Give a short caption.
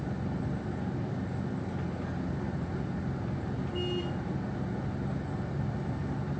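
Steady engine and road noise heard from inside a moving vehicle in traffic.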